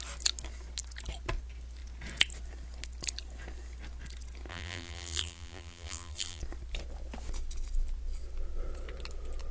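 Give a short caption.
Close-miked crunchy biting and chewing of a crisp fried hash brown, with many sharp crunches.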